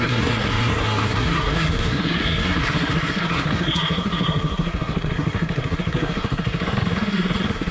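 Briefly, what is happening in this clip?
Motorcycle engine running while ridden, its pitch rising and falling with the throttle and gear changes.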